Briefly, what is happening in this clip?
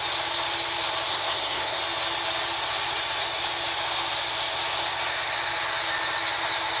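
Large vertical band sawmill running steadily, a loud high hiss over a steady hum, as its blade saws through a rain tree log.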